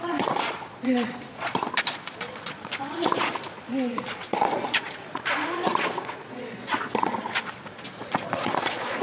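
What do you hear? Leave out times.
Tennis rally on clay.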